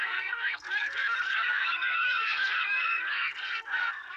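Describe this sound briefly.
A flock of birds calling over one another in a continuous, overlapping chorus of honking cries, which starts and stops abruptly.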